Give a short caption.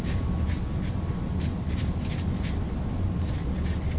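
Baseball trading cards being thumbed through one after another in the hands, each card giving a soft flick or tick.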